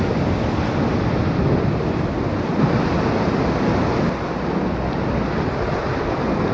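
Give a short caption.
Whitewater rapid rushing and churning close around an inflatable raft: a steady, loud noise of turbulent river water.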